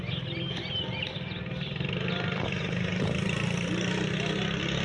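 Zebu cattle tearing and chewing cut grass, with a few soft crunches, over a steady low engine hum. Birds chirp in the first second or so.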